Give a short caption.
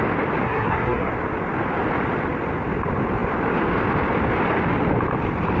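Wind buffeting the microphone over choppy sea water.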